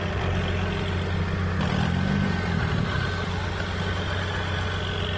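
Turbocharged four-cylinder engine of a VUHL 05 sports car running steadily at low revs, with a brief wavering change in pitch about one and a half seconds in.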